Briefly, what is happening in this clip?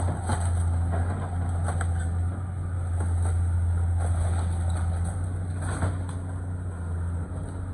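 Tracked excavator's diesel engine running steadily while its arm tears into and crushes the wood-frame walls and roof of a house, with repeated cracks and crunches of splintering timber.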